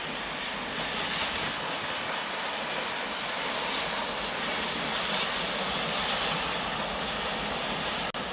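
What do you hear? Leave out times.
Steady running noise of a train.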